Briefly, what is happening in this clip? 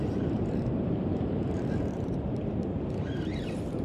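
Steady rushing noise of wind on the microphone and fast, turbulent river water.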